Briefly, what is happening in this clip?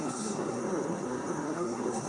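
A steady, loud mechanical drone of machinery running in the shop. Brief high hissy rustles come and go over it now and then.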